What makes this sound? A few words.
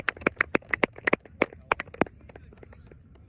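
clapping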